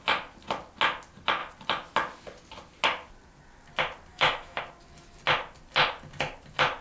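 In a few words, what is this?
toothpick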